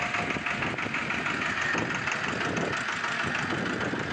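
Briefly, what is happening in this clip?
Diesel tractor engine running as the tractor drives off at low speed pulling a loaded trailer.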